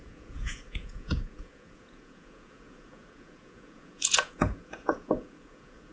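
Light clicks and knocks in two short clusters, about half a second in and again from about four to five seconds in, over a steady low hum.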